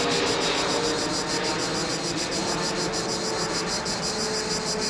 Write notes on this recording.
Cicadas near mid day, really loud, transit rumble and ocasional planes passing by. Recorded in XY stereo mode with a pair of cardioid oktava mics and a Tascam DR70.